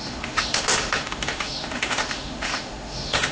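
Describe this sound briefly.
Typing on a computer keyboard: irregular key clicks.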